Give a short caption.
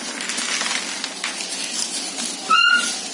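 Dry potting soil and plant leaves rustling and crackling as hands fill and press soil around a plant in a planter.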